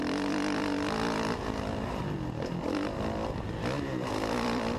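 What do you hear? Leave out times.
Kawasaki KX450F's single-cylinder four-stroke engine revving up and dropping back again and again as the bike is ridden hard over a motocross track, heard close up from a camera on the bike.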